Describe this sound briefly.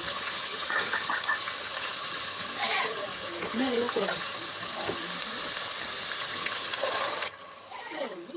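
Oily soup base sizzling and bubbling in an iron pot over a wood fire, a steady hiss with small crackles.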